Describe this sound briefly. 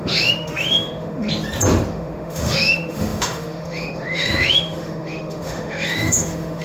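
Caged European goldfinches twittering and chirping in quick, high, busy phrases, with a few sharp knocks.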